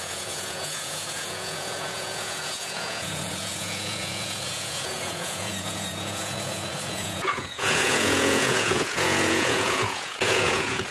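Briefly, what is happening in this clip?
Electric power saws cutting wood: a table-mounted circular saw runs steadily with a high whine.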